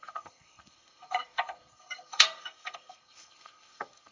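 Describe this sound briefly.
New rear brake pads being pushed and seated into a car's rear brake caliper carrier: a series of sharp metal-on-metal clicks and clinks, a few with a brief ring, spaced out with quiet gaps between them.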